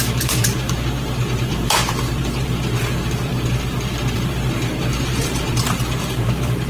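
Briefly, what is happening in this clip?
Scattered clicks and taps of kitchen utensils, a wire whisk in a glass mixing bowl and spoons at the cupcake pan.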